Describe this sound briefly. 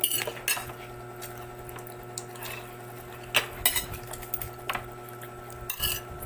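A metal spoon and fork clinking and scraping against a dish in short, irregular clinks while someone eats. A steady low hum runs underneath.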